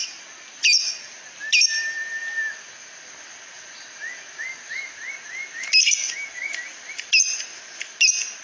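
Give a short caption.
Masked lovebird (blue mutation) calling.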